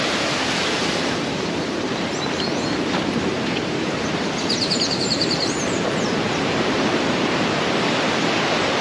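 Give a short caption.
Steady rushing noise of surf breaking on the beach, swelling and easing gently.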